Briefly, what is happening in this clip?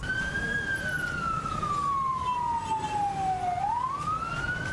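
Emergency vehicle sirens.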